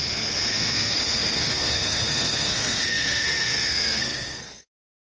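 Silverlit Sky Blaze toy radio-controlled helicopter: the high steady whine of its electric motor and the whir of its rotor as it lifts off and hovers just above the ground. The pitch wobbles slightly, and the sound fades out about four and a half seconds in.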